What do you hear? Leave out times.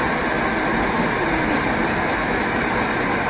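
Moscow metro 81-765 'Moskva' train running between stations, heard from inside the car: a steady rumble of wheels on rails.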